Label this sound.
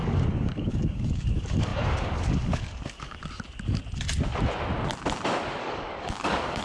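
pistol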